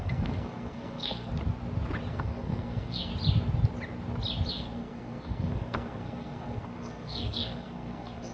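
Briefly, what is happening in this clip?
House sparrows chirping: many short high chirps, often in quick pairs, scattered throughout, over a faint low rumble.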